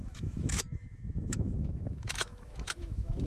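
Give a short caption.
Wind rumbling on the microphone.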